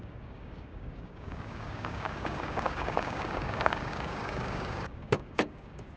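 Footsteps crunching over a snowy driveway, with wind rumbling on the microphone, then two sharp clicks near the end as a car door is opened.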